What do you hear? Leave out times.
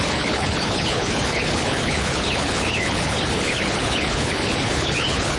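Waterfall rushing steadily, with birds chirping in many short, high calls scattered throughout.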